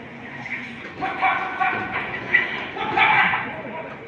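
Boxing crowd shouting and yelling at ringside, with a few short high-pitched calls about a second in and again near the end, over a steady murmur of voices.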